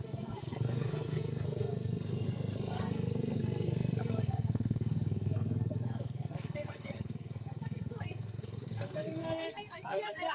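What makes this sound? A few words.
motorcycle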